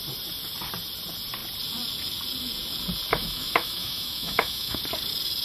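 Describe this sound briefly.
Steady, high-pitched chorus of rainforest insects, with a few sharp clicks.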